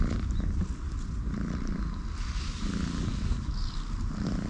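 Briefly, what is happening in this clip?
Orange tabby cat purring close up while its head is stroked.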